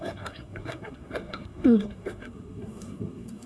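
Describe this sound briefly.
Chopsticks and a metal spoon clinking and scraping against a ceramic plate while eating.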